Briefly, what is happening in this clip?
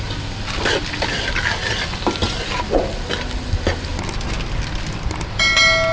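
Spices frying in mustard oil in a steel pot on a gas stove, with a spoon stirring and scraping against the pot.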